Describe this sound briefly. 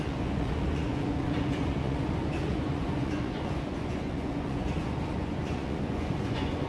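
Old engines and machinery running steadily: a continuous mechanical drone with a low hum and a few faint clicks.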